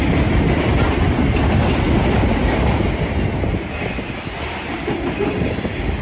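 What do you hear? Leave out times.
Freight cars of a Norfolk Southern mixed freight train rolling past close by: a steady rumble of steel wheels on the rails, with clacking over the rail joints.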